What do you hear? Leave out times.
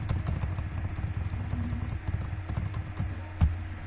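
Computer keyboard keys, the backspace key, tapped rapidly in several bursts of quick clicks, over a low steady hum.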